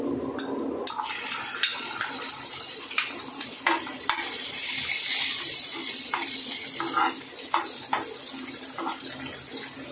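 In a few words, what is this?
frying pan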